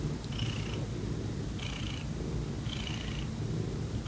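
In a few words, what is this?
cat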